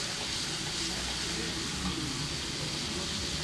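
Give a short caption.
Onions frying in oil in a large steel wok on a gas burner: a steady sizzle that holds even throughout.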